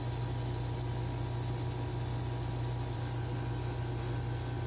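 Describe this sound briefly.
Airbrush hissing steadily as it sprays coats of candy red paint, over the steady hum of a spray booth fan.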